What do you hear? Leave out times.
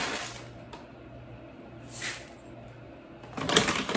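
Wild bird seed scooped with a metal measuring cup from a plastic bag and poured into a bowl: rattling, pattering seed mixed with crinkling of the bag, in several bursts.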